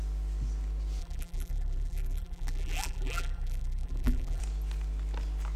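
Steady low electrical hum from the microphone and sound system, with faint rustles and light clicks of handling at the lectern microphones and one soft thump a little over three and a half seconds in.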